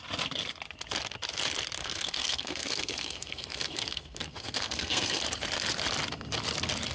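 Clear plastic packaging bag crinkling and rustling as a new suspension drop link is pulled out of it. It starts about half a second in and goes on as a dense, crackly rustle.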